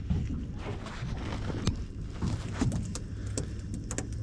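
Scattered light clicks and knocks, with one sharp click about one and a half seconds in, over a low steady hum.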